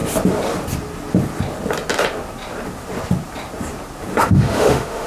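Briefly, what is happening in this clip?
Rubber wellington boots shifting and stepping on a tiled floor: irregular soft thumps with rubbing and creaking of rubber.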